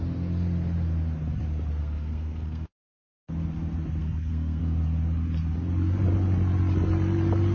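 McLaren 720S twin-turbo V8 engine running with a steady low drone, rising slightly in pitch near the end. The sound drops out completely for about half a second around two and a half seconds in.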